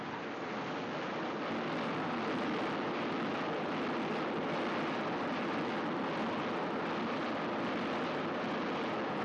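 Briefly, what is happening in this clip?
Steam railway station sounds: scattered knocks and clatters.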